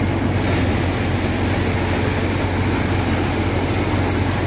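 A Kranti threshing machine running steadily as sheaves of crop are fed in and straw is blown out, a constant low hum under an even rushing noise.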